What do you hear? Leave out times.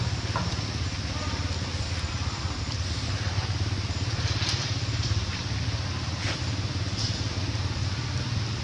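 A steady low rumble with scattered faint clicks and ticks over it.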